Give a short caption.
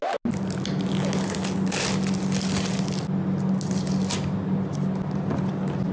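Rustling, crinkling and tearing as the seal stickers and wrapping are peeled off a cardboard smartphone box.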